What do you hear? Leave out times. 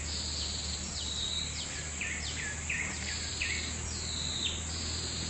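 Birds calling with many short notes that slide down in pitch, repeated again and again, over a steady high-pitched insect drone.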